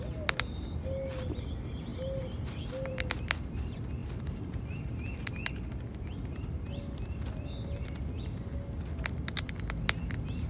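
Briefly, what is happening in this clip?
Gray squirrel crunching dried corn kernels: sharp, irregular clicks now and then over a quiet outdoor background.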